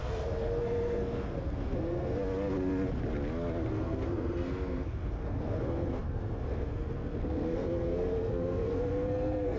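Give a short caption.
Dirt bike engine at race pace.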